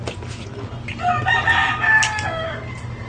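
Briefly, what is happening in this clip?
Close-miked eating sounds: mouth clicks and chewing, with a plastic spoon tapping and scraping in a cardboard food box.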